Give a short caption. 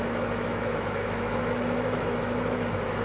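Caterpillar hydraulic excavator's diesel engine running steadily while the machine digs and piles soil.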